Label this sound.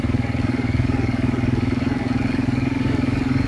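ATV engine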